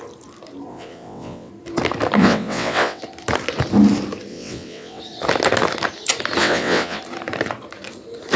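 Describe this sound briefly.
Plastic rice packets crinkling as they are handled, in several separate bursts of rustling with quieter gaps between them.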